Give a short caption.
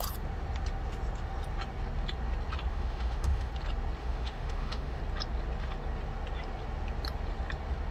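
A person chewing food, with faint scattered clicks through the chewing.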